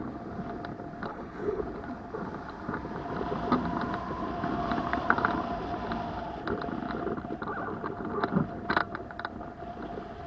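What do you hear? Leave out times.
Wind rushing over a hang glider in flight and its keel-mounted camera, with irregular buffeting in choppy air and a steady high tone running underneath.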